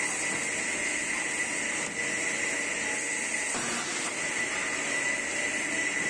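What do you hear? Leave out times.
CNC angle-steel punching line running, its hydraulic power unit giving a steady mechanical hum with a constant high whine.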